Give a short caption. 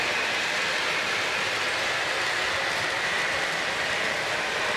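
O-gauge model trains running on three-rail track: a steady, even rumble and clatter of wheels and locomotive drive gears.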